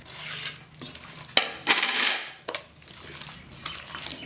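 Raw seer fish pieces being mixed by hand into wet spice paste in a stainless steel bowl: two stretches of wet rubbing and stirring noise, with a few sharp clinks against the steel bowl.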